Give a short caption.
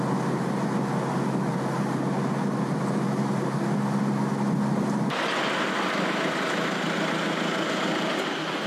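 Steady road and engine noise of a moving car, heard from inside the car, with a low hum.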